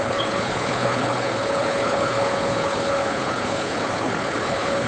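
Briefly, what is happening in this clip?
Rotary floor buffer with a sanding screen and an attached dust-collection vacuum, running steadily while screening a red oak hardwood floor to abrade the old polyurethane before recoating. There is an even machine hum with a steady whine over it, broken by two very brief dropouts.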